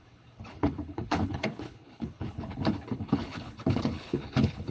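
Irregular rustles and knocks of packaged food items being handled in an open cardboard box, starting about a second in.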